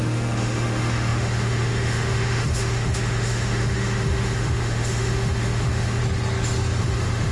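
Car interior at cruising speed: steady engine drone and tyre and road noise. Two brief faint ticks come about two and a half seconds in.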